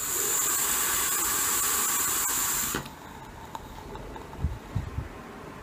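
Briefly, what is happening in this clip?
Fogger V4 dual-coil rebuildable atomizer firing during a draw.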